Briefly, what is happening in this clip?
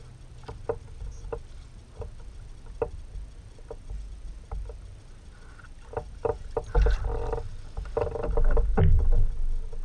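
An angler in a kayak reels in and lands a bass.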